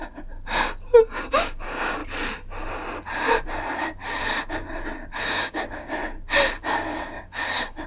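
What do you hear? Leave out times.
A woman hyperventilating in fear.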